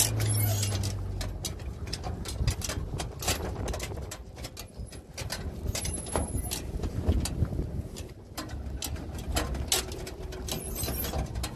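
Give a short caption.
A vehicle driving over a rough, stony dirt track: a low engine note and rumble under many short rattles and knocks as it jolts over the ruts.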